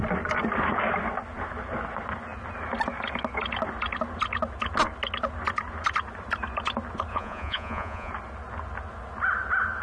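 Barred owl flying into a wooden nest box with a loud rush of wing flutter, then a run of sharp clicks and scratches as the pair shift about on the nest. A few short, high calls come near the end.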